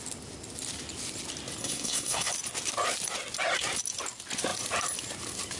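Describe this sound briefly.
Two dogs play-fighting.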